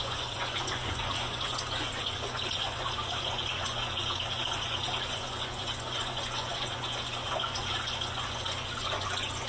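Garden fountain's water jet splashing and trickling steadily into its stone basin, over a steady low hum.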